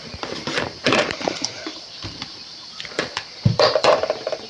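Kitchen handling noises: scattered clicks, taps and light scrapes of utensils and containers being moved about, with two sharp knocks about three and a half seconds in.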